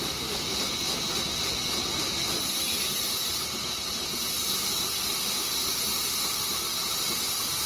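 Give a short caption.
Large sawmill band saw cutting along a mahogany slab, a steady high hiss with a thin whine through it; the highest part of the hiss drops away briefly a few times.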